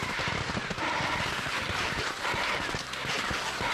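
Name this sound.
skis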